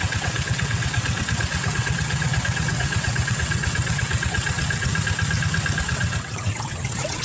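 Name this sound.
engine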